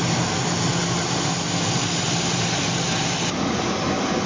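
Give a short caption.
Twin Rolls-Royce BR710 turbofans of an EC-37B Compass Call (Gulfstream G550-based jet) running on the ground, a steady jet rush with a high whine.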